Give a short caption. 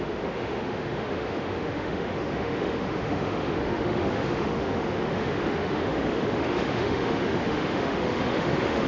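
Ocean surf breaking and washing onto a beach.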